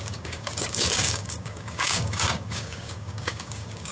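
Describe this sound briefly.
Trading-card pack wrappers being torn open and crinkled by hand. There are two short bursts of tearing.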